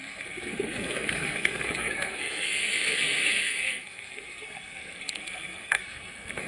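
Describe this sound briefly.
Scuba diver breathing through a regulator underwater.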